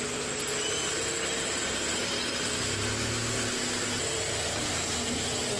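A small Hyundai hatchback's engine idling: a steady hum over a low rumble.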